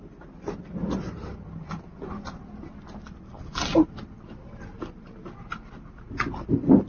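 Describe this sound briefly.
Close-up chewing and lip-smacking of a person eating rice and fatty pork curry with the fingers: wet, sticky mouth sounds and small clicks.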